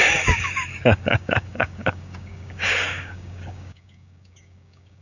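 A man calling a dog to him: one loud call, then a quick run of five short sharp sounds at about four a second and a softer hiss near the end, before it falls to near silence.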